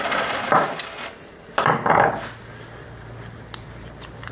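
Quarters clinking and clicking against a wooden workbench as they are handled: one sharp click about a second in, a short run of clicks around two seconds, then a few faint ticks.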